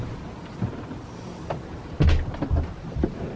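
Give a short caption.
Scattered knocks and bumps over a low rumble.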